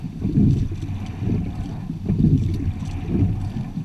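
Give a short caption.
Rowing quad scull moving through the water.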